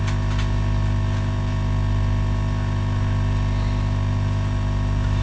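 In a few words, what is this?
mains hum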